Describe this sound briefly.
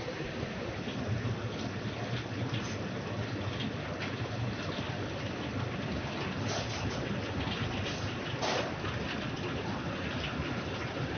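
Steady rushing of water and machinery from a soybean grinder, with ground soy slurry pouring out into a steel pot.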